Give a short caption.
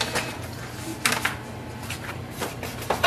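Brother MFC-J4535DW inkjet all-in-one's document-feeder scan mechanism.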